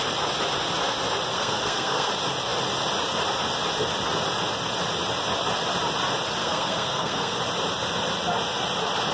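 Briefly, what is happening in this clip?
A waterfall's steady rush of water falling onto rock and into its pool.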